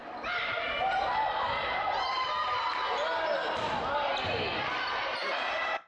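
Game sound of a volleyball rally in a gym: a crowd and players' voices with ball hits, echoing in the hall. It starts and cuts off abruptly.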